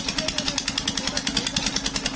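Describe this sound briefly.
Petter stationary diesel engine running steadily on straight jatropha oil, with an even, fast beat and a constant low drone.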